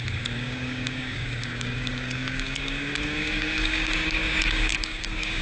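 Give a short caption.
Arctic Cat snowmobile engine running under way on the trail, its pitch dipping and climbing again several times as the throttle is eased and opened. Many sharp ticks and crackles sound over the engine throughout.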